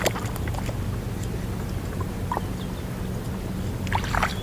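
Splashing and sloshing in shallow muddy water as a person wades and grabs at fish by hand. There is a short splash about a quarter second in and a louder cluster of splashes near the end, over a steady low rumble.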